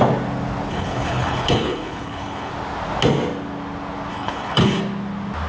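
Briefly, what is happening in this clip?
Sledgehammer blows on a seized steel linkage pin in an excavator's arm, hammering to drive the stuck pin out.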